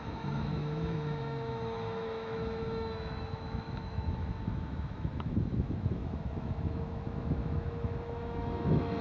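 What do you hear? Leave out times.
450-size electric RC helicopter in flight: a steady whine from the motor and rotors that dips and recovers slightly in pitch a few times as it manoeuvres. Gusty wind noise on the microphone runs underneath.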